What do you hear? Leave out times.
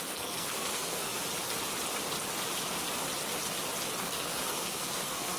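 Steady rain falling: an even hiss of many drops that holds at one level throughout, with a brief louder drop now and then.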